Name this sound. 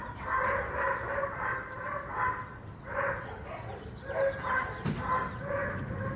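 dog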